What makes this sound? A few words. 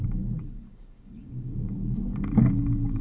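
boat thruster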